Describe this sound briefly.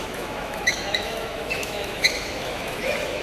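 Table tennis hall ambience.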